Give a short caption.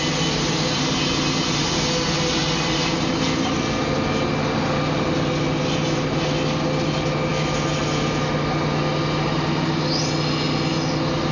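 Brand-new 56-inch B. H. Payne circular sawmill blade cutting through a log on its first test cut, over the steady hum of the mill's power unit.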